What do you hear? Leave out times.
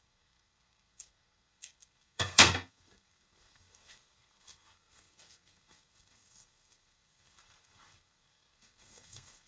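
Polycotton fabric rustling faintly as a sewn apron strap is handled and turned right side out by hand.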